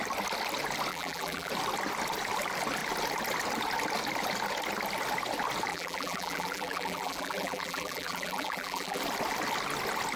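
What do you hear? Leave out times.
Shallow creek water trickling steadily over rocks and stones, a continuous rush flecked with many small splashes.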